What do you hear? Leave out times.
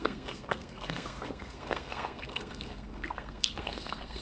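Close-up mukbang eating sounds of two men eating smoked pork chagempomba porridge with their hands: wet chewing and biting, with many small sharp clicks and crackles.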